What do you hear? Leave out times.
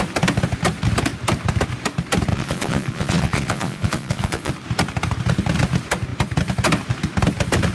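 A team of shooters firing black-powder cap-and-ball revolvers together, a rapid barrage of overlapping shots.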